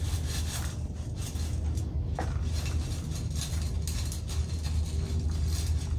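Gritty rustling and scraping of bonsai soil being scooped and worked by hand, with a brief falling squeak about two seconds in. A steady low hum runs underneath.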